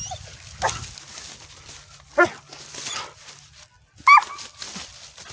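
Chocolate pointer dog giving three short barks about a second and a half apart, the last one the loudest and highest.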